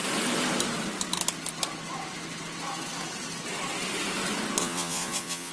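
A worn front wheel bearing on a Ford truck making a crunching noise over the vehicle's steady hum. Clusters of sharp clicks come about one and a half seconds in and again about five seconds in.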